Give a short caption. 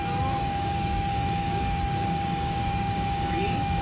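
Steady, loud machinery drone inside an Airbus A320's avionics compartment: a heavy low rumble with two steady whining tones, one mid-pitched and one high.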